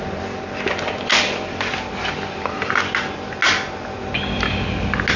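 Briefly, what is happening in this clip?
Sharp plastic clicks and taps from a small plastic USB-to-Ethernet adapter being handled and fumbled against a USB hub.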